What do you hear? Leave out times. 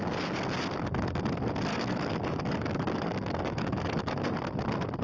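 Steady road and wind noise from a moving vehicle.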